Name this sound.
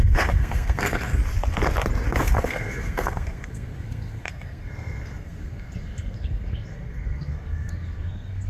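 footsteps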